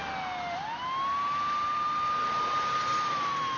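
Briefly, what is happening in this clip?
Emergency-vehicle siren wailing: each cycle rises quickly, holds a high note.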